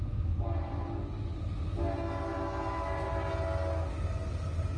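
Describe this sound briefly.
Freight train horn blowing the grade-crossing signal.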